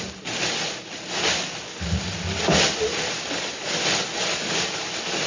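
Clear plastic bag crinkling and rustling as it is handled and held up to the toilet's water-supply connection to catch dripping water, with one sharp knock a little under two and a half seconds in.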